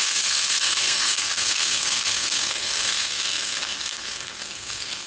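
Water drops sizzling and evaporating on a hot stove hotplate, the hiss fading steadily away over about five seconds, with a few faint crackles.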